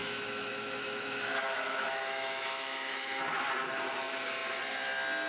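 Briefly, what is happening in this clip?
CNC milling machine spindle running with an end mill cutting into the ribs of an injection-molded plastic part: a steady whine of several tones over cutting noise, the pitch shifting a little as the cut moves along.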